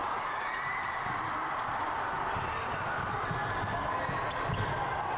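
A basketball bouncing on a hardwood gym floor in several irregular thuds, over the steady din of a crowd in a large gym.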